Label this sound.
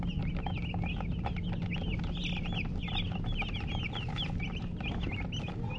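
chick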